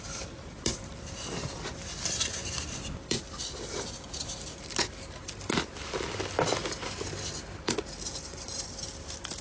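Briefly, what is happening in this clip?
Dried gym chalk reforms being snapped and crumbled by hand into loose chalk powder. Sharp cracks come at irregular moments as pieces break, with crunchy, powdery crumbling and rustling between them.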